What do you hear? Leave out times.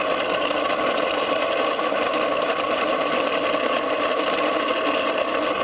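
Steady rush of wind and road noise from a drift trike rolling on asphalt, continuous and even in level.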